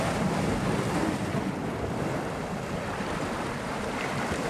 tondatei.de: cala llombards
wellen, meer, bucht, brandung